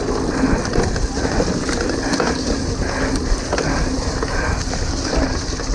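Mountain bike rolling fast down a dirt trail, heard from the rider's camera: steady tyre and riding noise with the bike rattling and sharp clicks and knocks over bumps, the loudest about two seconds in.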